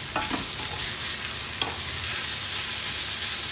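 Grated raw mango frying in mustard oil in a metal kadhai on a low gas flame, sizzling steadily as it is sautéed and stirred with a spatula, with a few short knocks of the spatula against the pan.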